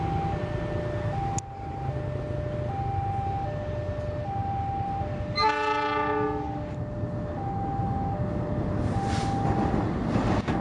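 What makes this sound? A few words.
train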